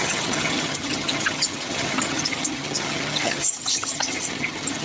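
Rainwater dripping and trickling, with many scattered drops pattering on a wet concrete rooftop, over a steady low hum.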